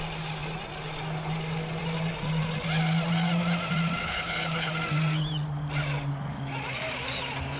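Redcat Gen9 1/10-scale RC trail truck's electric motor and geartrain whining as the truck crawls through dry grass, the pitch wavering up and down with the throttle.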